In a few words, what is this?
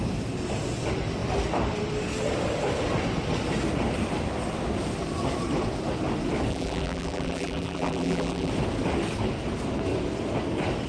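train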